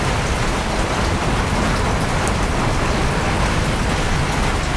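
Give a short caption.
Steady, even hiss of noise with a fine patter to it.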